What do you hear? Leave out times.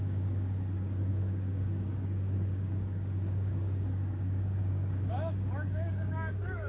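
Allis-Chalmers 7000 tractor's diesel engine running steadily under load from inside the cab, driving a PTO mower-conditioner through hay.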